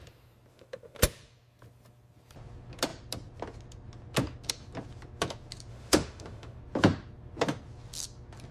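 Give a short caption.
Assembly-work clicks and clacks.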